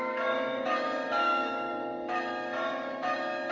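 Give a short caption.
Carillon bells played from the baton keyboard.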